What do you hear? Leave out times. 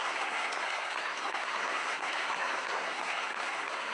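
Audience applauding steadily, many hands clapping at once at the close of a talk.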